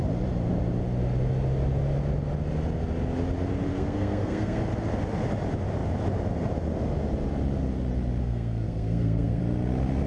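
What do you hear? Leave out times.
BMW R1200GS flat-twin boxer engine pulling through the gears on a ride. Its pitch climbs with each acceleration and drops as it backs off, several times over, under a steady rush of wind noise on a helmet-mounted microphone.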